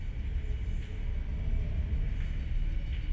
Strada Izvor, București, Romania - exhibtion ambience Causescu Palace
another ambience from the Center of Contemporary Art